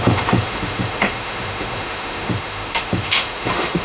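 Screwdriver driving a screw back into a Bose SoundDock Original, a faint run of light, irregular clicks and ticks, the sharpest about a second in and a cluster near three seconds in.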